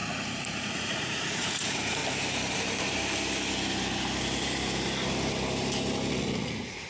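Engine of a Toyota 4Runner SUV running at low revs as it crawls over a rough dirt track, growing slowly louder and then dropping away about six and a half seconds in as it passes. A single sharp click about one and a half seconds in.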